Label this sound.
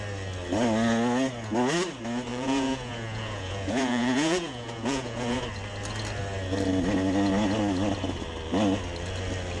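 dirt bike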